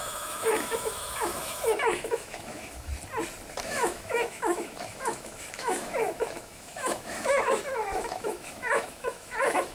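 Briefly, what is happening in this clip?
Newborn Australian Shepherd puppies squeaking and whimpering while they nurse, a steady stream of short, high squeaks.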